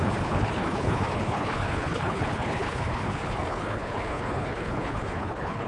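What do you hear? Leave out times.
A steady collage of layered rushing noise: waves on rocks, rushing and falling water and car road noise mixed into one dense wash, with no single event standing out.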